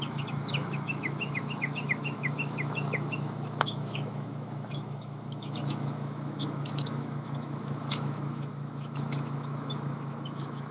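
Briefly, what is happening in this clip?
Japanese bush warbler giving its tani-watari (valley-crossing) call.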